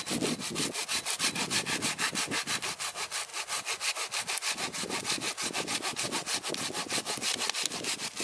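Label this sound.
hand saw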